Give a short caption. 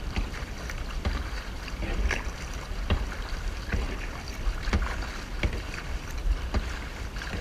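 Kayak paddle strokes: the blades dip and splash into choppy lake water on alternating sides, with water sloshing at the bow, as a run of irregular splashes over a steady low rumble.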